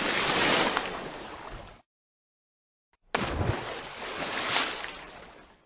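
Ocean waves breaking, twice: each wash opens with a low thump and a rushing hiss that fades over a couple of seconds, the second about three and a half seconds in, with dead silence between them.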